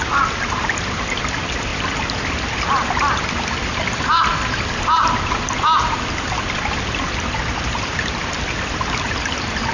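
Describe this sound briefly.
A shallow stream trickling steadily.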